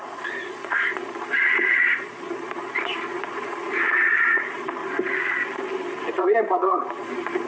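Voices from an old black-and-white film's soundtrack, thin and hissy with a faint low hum.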